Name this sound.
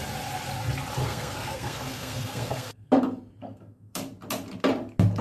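water tap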